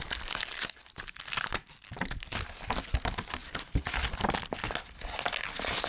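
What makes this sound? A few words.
packaging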